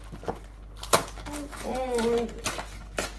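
A cardboard cake-mix box and its packaging being handled and opened: crinkling, tearing and a run of sharp snaps and taps, the loudest a little over a second in.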